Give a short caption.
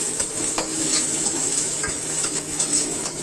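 Chopped onions and garlic sizzling in hot oil in a pan while a metal spatula stirs and scrapes them, with scattered clicks of the spatula against the pan over a steady frying hiss.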